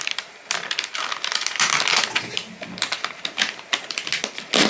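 Thin plastic sealing film being peeled off a takeout food tray, crinkling and crackling in quick irregular bursts.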